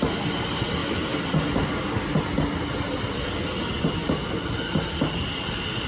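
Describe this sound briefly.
Greater Anglia class 720 Aventra electric multiple unit running over a level crossing, its wheels clacking over the rail joints in repeated sharp knocks, often in pairs, over a steady rumble.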